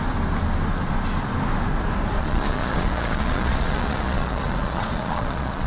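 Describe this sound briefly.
Minibus engine and road noise heard from inside the cabin while driving, a steady low rumble.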